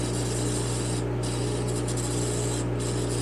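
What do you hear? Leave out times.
Aerosol carburetor cleaner sprayed onto carburetor parts in a tray to soak them.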